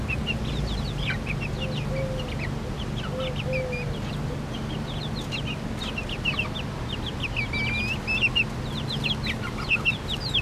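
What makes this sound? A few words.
chicken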